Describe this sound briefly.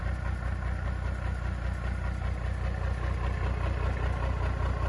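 Diesel engine of heavy earthmoving machinery running steadily.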